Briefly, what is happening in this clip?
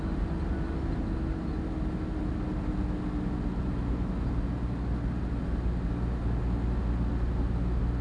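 Delivery truck cruising on a highway, heard from inside the cab: a steady engine hum over tyre and road noise.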